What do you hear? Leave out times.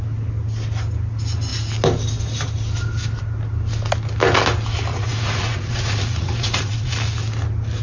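Hands crushing and crumbling pressed baking soda blocks: a continuous dry, powdery crunching and crackling, with a few sharper snaps as chunks break apart. A steady low hum runs underneath.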